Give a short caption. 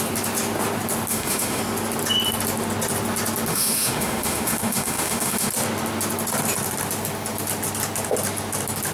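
Several people typing on laptop keyboards: a dense, uneven patter of key clicks, with a few louder clicks now and then.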